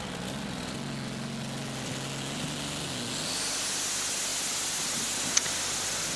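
Modified pulling tractor's large V engine running hard under load during a pull, a steady drone. About halfway through a higher hiss and a faint rising whine come in, and there is one sharp click about five and a half seconds in.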